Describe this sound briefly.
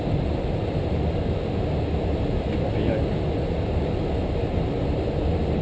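Steady, even cockpit noise on the flight deck of an Airbus A330-300 in descent: airflow and jet engine sound, mostly low in pitch.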